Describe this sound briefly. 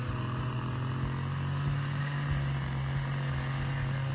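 Shoulder-slung brush cutter's small engine running steadily as it cuts grass.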